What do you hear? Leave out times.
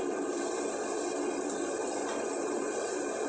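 Steady rushing hum of a kitchen range-hood fan over a lit gas hob while a pot of noodles cooks, with a few faint clinks of a utensil stirring in the pot.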